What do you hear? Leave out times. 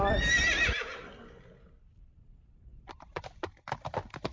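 A string of separate animal calls with short gaps between them.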